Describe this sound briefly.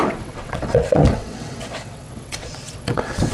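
Cardboard box and packaging rustling as a soldering station is unpacked.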